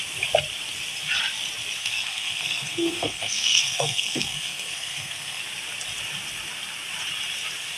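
Potato and eggplant chunks sizzling in oil and masala in a pot as they are stirred with a slotted spoon, a steady hiss with a few clacks and scrapes of the spoon against the pot in the middle.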